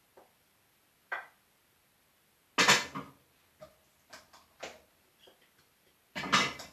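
Stainless steel pots and a utensil clattering as food is served out of the pots. A few light clinks come first, then a loud clank about two and a half seconds in, some lighter knocks, and a second loud clatter near the end.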